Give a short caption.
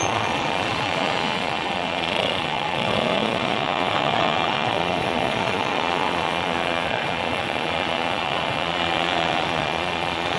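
Steady city traffic noise.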